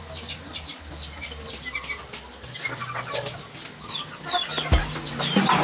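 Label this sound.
chicken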